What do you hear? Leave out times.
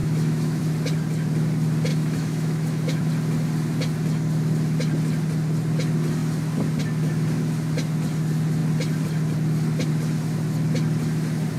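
Malibu wakesurf boat's inboard engine running at a steady low hum under load at surfing speed, over the churning rush of the wake behind the stern.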